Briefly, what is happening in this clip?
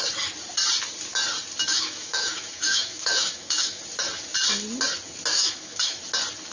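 Garlic and ginger sizzling in hot oil in a wok.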